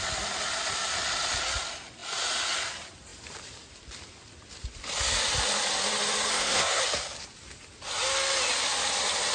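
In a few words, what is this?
mini chainsaw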